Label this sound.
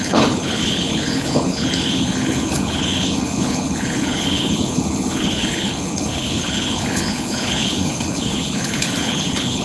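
cricket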